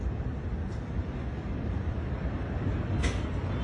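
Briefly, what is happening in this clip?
Steady low rumbling noise outdoors.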